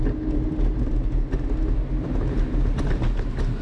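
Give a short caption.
Steady rumble and hum of a ride through city streets picked up by an action camera, with a few sharp clicks and knocks.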